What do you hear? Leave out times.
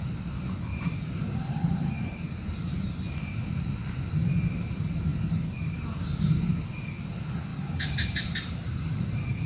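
Steady high-pitched insect drone with a fainter repeated chirp. A few small sharp clicks and soft handling rustles from hands working worm bait into a cup on sacking.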